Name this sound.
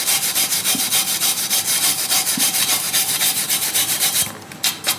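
scraping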